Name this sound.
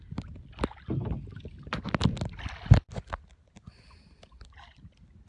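handling noise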